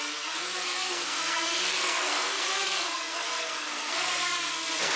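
Mini quadcopter's four Suppo A1510 brushless motors and Gemfan 5030 propellers whining in flight, the pitch rising and falling as the throttle and stick inputs change.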